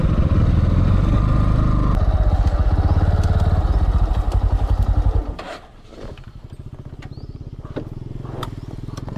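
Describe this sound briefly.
Bajaj Pulsar motorcycle engine running at low speed on a dirt track.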